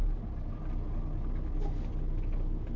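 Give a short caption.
Peterbilt 389 truck's diesel engine heard from inside the cab while rolling slowly.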